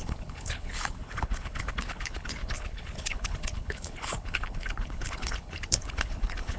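Close-miked eating sounds: a person chewing with many wet mouth clicks, while her fingers squish and mix rice with mutton curry on a plate and bring a handful to her mouth.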